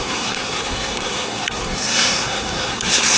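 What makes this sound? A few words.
skis on snow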